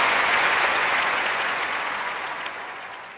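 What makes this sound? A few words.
noise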